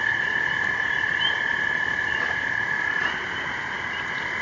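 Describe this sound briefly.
Chorus of frogs calling in a swamp at night.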